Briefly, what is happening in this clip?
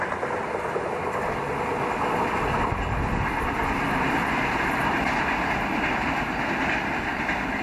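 Passenger express coaches rushing past at speed, with a steady roar of wind and wheels clattering over the rail joints.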